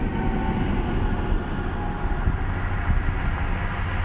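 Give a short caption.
A semi-truck's diesel engine idling with a steady low hum.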